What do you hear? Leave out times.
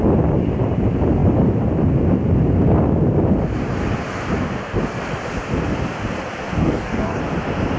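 Wind buffeting a camcorder microphone in gusts, with quieter lulls between them.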